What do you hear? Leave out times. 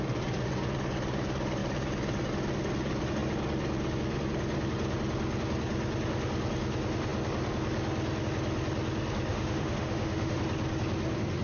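Cold start of a Lisunov Li-2's ASh-62IR nine-cylinder radial engine.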